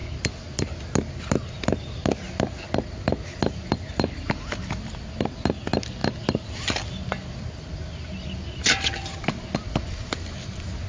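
A heavy chopping knife tapping small bamboo stakes into hard dirt: a quick run of sharp knocks, about three a second, then a few slower ones and some rustling.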